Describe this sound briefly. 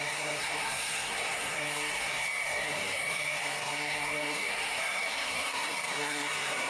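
Double-sided plate edge chamfering machine (GCM R3T) running steadily, its electric motors driving the cutter heads as a steel plate feeds through under the pressure roller.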